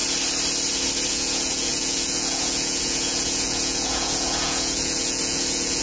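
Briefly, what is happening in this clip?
Sandblaster gun blasting abrasive media onto a bare steel truck frame: a steady hiss of compressed air and grit, with a steady hum underneath.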